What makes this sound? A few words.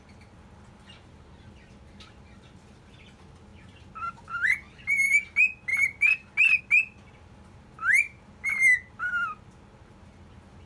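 cockatiel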